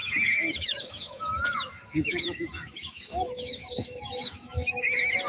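Several birds chirping and calling: many short high chirps, a couple of quick trills, and a rising-and-falling whistle heard twice.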